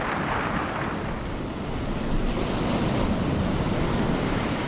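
Ocean surf washing in a steady rush that swells a little in the middle.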